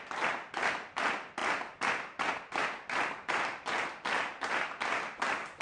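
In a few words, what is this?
applause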